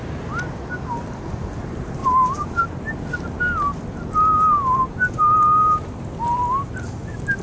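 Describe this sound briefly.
A person whistling a wandering tune in short, gliding phrases, over a low steady rumble.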